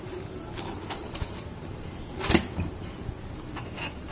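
Small kitchen knife paring the skin off a white pumpkin (ash gourd): faint scraping with a few soft clicks, the sharpest one about two and a half seconds in.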